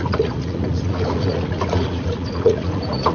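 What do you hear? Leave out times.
Fishing boat's motor running slowly at trolling speed, with a steady low hum and wash. Scattered short knocks and splashes of water sound against the hull.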